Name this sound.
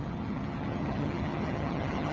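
background noise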